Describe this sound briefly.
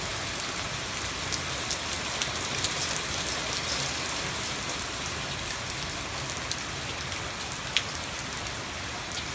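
Heavy, steady thunderstorm rain, a dense hiss with many sharp ticks of single drops striking nearby surfaces.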